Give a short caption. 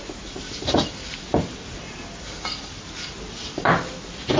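A rasp or file worked along a round wooden knife handle clamped in a bench vise, shaping it. There are two long spells of rasping.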